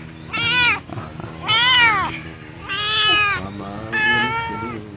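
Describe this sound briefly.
A cat meowing over and over.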